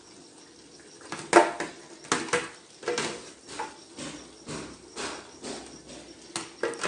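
A metal ladle scraping and knocking against a metal baking pan while spreading hot tomato sauce, a series of short scrapes and taps. They begin about a second in, and the first is the loudest.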